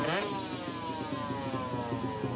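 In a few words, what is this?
motorcycle engine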